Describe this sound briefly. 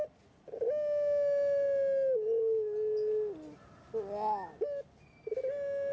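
Puter pelung, a long-calling barbary dove (Streptopelia risoria), cooing.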